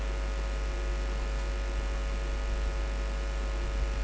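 Steady electrical mains hum and buzz: a low drone with many steady overtones over a constant hiss.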